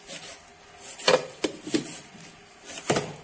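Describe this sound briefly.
Irregular knocks and taps of kitchen items being handled and set down on a countertop: a steel mixer-grinder jar and a plastic cutting board.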